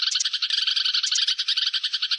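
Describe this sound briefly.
A flock of sparrows chattering in rapid, overlapping chirps with no break. This is a sparrow flock-calling lure recording of the kind played to draw sparrows in for trapping.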